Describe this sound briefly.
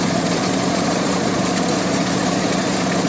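An engine running steadily at idle, its even drone unchanging throughout, with a faint click or two.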